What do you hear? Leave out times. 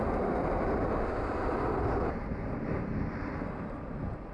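Wind rushing over the camera microphone together with longboard wheels rolling fast on asphalt during a downhill run.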